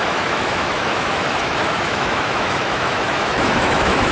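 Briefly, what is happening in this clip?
Steady rainfall, an even hiss with no distinct drops standing out.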